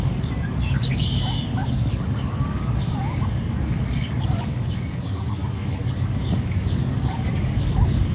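Birds chirping: many short, high peeps scattered throughout, with a few longer curved calls, over a steady low rumble.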